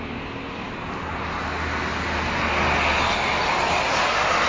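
A road vehicle passing close by on the street, its noise swelling and peaking about three to four seconds in.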